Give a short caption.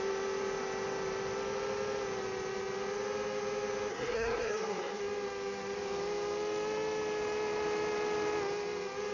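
Brushless motors and propellers of an FPV260 quadcopter whining steadily in flight, heard close up from its onboard camera, the pitch swelling and easing slightly as the throttle changes.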